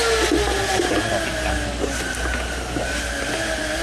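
A motor engine running steadily, its pitch drifting slowly down and back up, with a low hum beneath and a few light clicks about a second in.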